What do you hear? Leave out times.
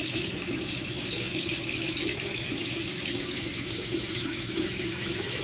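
Steady bubbling, running water in an aerated catfish hatching tank, over a low steady hum.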